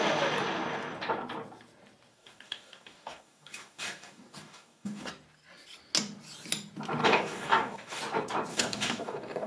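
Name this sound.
lathe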